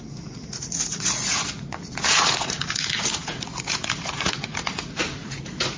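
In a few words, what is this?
card pack wrapper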